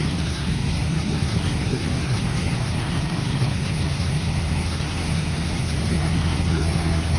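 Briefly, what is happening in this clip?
PDQ LaserWash 4000 touchless car wash spraying high-pressure water jets over an SUV: a steady hiss of spray on the car and floor over a low steady hum.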